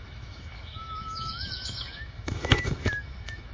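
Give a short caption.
Birds chirping and singing outdoors: rapid high trills and a string of short whistled notes, over a steady low rumble.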